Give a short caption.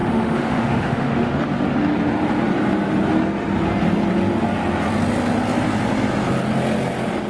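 Engines of a pack of race cars and trucks running hard around an oval speedway, their pitches rising and falling as they accelerate and lift through the turns.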